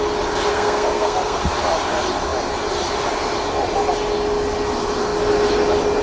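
Jet2 Boeing 757's jet engines running, a steady loud rush of noise with a held whine that rises slightly near the end.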